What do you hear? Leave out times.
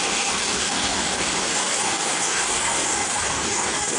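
An engine idling steadily.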